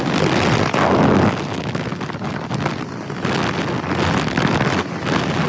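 Wind rushing over the microphone of a motorcycle moving at speed, loud and gusting, swelling and easing every second or so.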